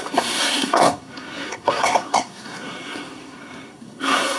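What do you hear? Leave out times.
Small hand hacksaw cutting through a thin metal tube in quick, even back-and-forth strokes.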